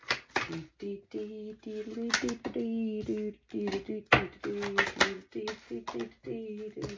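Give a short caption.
A woman's voice murmuring under her breath, with sharp clicks of a deck of paper cards being shuffled and flipped by hand.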